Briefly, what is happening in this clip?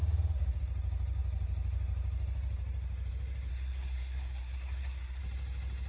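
Suzuki V-Strom 250's parallel-twin engine idling on its first run after a top-end overhaul.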